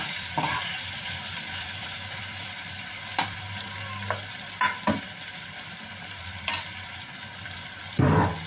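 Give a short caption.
Onions frying in hot oil with whole spices in a kadai, a steady sizzle that slowly grows quieter, with a metal spoon scraping and knocking against the pan as they are stirred.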